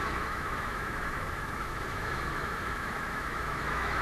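Motorcycle engine running steadily at low speed, a continuous even hum with no revving.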